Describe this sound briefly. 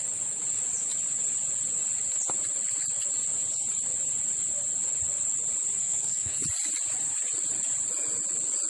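Steady high-pitched drone of an insect chorus, with a couple of faint ticks.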